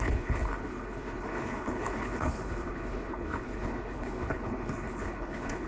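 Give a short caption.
Scattered clicks and knocks from hands handling the parts of a radio-controlled monster truck.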